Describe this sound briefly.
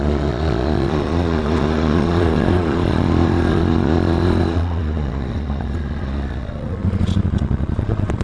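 Polaris Sportsman 850 XP ATV's twin-cylinder engine running steadily under throttle.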